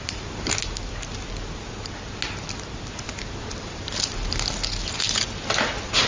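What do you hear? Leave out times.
Handling noise from a steel watch bracelet and clasp.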